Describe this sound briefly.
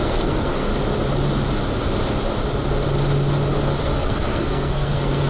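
Kilauea fissure lava fountain erupting: a steady, deep rushing noise of gas and lava jetting out, with a low hum underneath that comes and goes and shifts in pitch.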